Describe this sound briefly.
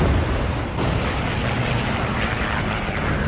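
Dramatised war-film sound of a WWII single-engine piston warplane in a steep dive: a steady, loud engine drone under dense rushing noise.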